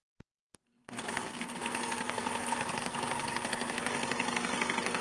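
Electric sewing machine running at a steady speed, stitching through layered fabric. It starts about a second in, after a brief silence, with a constant hum and rapid, even needle strokes.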